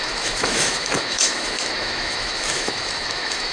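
Wood campfire crackling faintly, with a handful of sharp pops, the loudest about one and a half seconds in. Under it runs a steady high drone of night insects.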